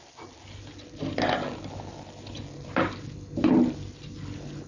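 A metal spoon stirring wet rice and masala in an aluminium pressure cooker: three short scrapes and clatters against the pot, about one and a half seconds in, at three seconds and again just before four seconds.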